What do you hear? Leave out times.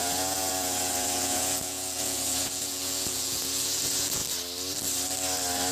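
Ogawa BG330 33cc two-stroke brush cutter running at high revs, spinning square 2.4 mm nylon trimmer line through grass. The engine note dips briefly a couple of times and climbs back as the head sweeps through the grass.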